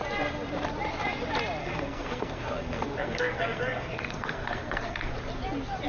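Indistinct chatter of several people talking at once, with no clear words, over a steady low rumble. A few short, sharp snaps stand out between about three and a half and four and a half seconds in.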